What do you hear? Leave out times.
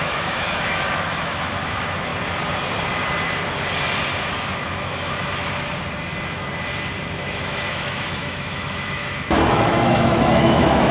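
CLAAS Lexion 7500 combine harvester running.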